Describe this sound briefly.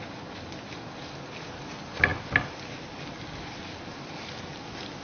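Spinach leaves cooking in butter and garlic in a frying pan, giving a faint steady sizzle while they are stirred with a silicone spatula.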